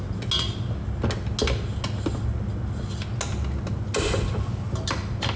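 Scattered light clicks and knocks, about a dozen, from utensils being handled on a kitchen counter, over a steady low hum.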